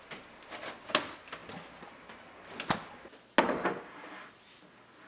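Sharp knocks and thumps of a glass pickle jar being handled and set down on a kitchen countertop. There are about five, the loudest about three and a half seconds in.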